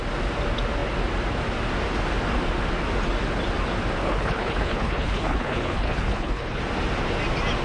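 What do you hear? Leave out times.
Ferry's engines and thrusters running steadily with a low hum as the ship pulls away from the quay, with churning propeller wash and wind noise on the microphone.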